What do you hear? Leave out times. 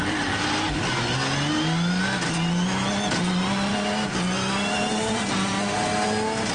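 Naturally aspirated Formula Renault 3.5 V6 rally-car engine revving hard, its pitch climbing and dropping back again and again as it shifts up through the paddle-shift gearbox, heard from inside the cabin.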